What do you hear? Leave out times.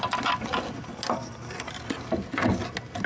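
Scattered small clicks, taps and light rattles of a Wurlitzer 200 electric piano's action as a hammer is worked back into its hammer butt.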